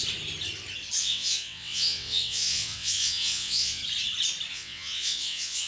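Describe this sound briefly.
Zebra finches chirping: a dense, unbroken stream of short high calls from several birds.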